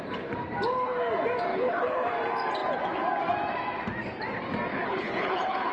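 Basketball bouncing on a hardwood court in a large gym, with the crowd's voices and shouts going on throughout.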